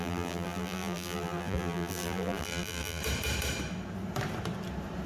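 Rice being tipped from a plastic bowl into a steel pot of boiling stock, with a heavy knock about one and a half seconds in and a quick run of about six sharp taps about two and a half seconds in as the bowl is knocked against the pot to empty it; more taps come near the end.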